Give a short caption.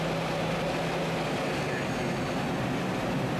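Mazak Super Quick Turn 18M Mark II CNC lathe running with its spindle and chuck turning under power: a steady mechanical running noise.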